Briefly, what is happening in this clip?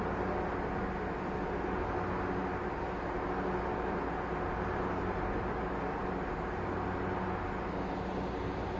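Light-rail train running at a steady speed, heard from inside the driver's cab: an even rumble of wheels on track with a steady electric motor hum.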